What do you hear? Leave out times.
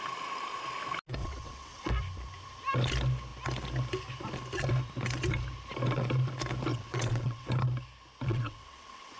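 Mountain valley stream running with a steady rush of water.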